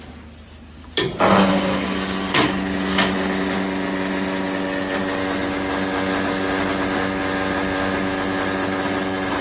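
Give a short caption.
Espresso machine pulling a shot.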